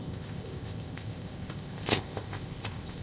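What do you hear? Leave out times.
Freshly caught small fish flapping and flopping on bare dirt after being tipped out of a bamboo fish trap.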